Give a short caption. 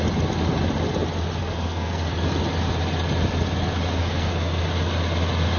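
Kubota R1-551 rice combine harvester running steadily under load as it cuts and threshes rice: a continuous low engine drone with a fast, even chug.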